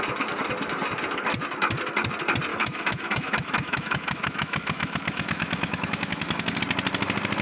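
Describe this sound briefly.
Stationary tubewell pump engine catching and speeding up.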